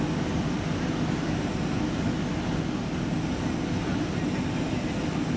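Boeing 767-200ER cabin noise during the climb after takeoff: the jet engines and the air rushing past make a steady, even low rumble with a faint constant hum.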